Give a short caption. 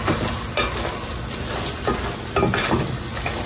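Clam adobo sizzling in a stainless steel pan as its sauce cooks down, while a wooden spoon stirs it with irregular scrapes and knocks against the pan.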